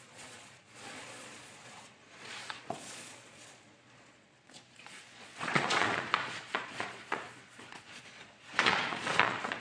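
Masking paper rustling and crinkling with small clicks, in two bouts: one starting about six seconds in and another near the end.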